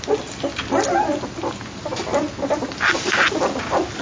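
A litter of two-week-old Vizsla puppies calling with many short overlapping squeaks and whimpers. A couple of sharper, higher cries come about three seconds in.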